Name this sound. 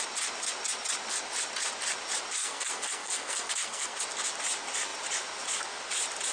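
paintbrush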